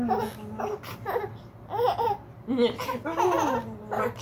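A woman and a baby laughing and babbling playfully, in several short bursts of voice with brief pauses between them.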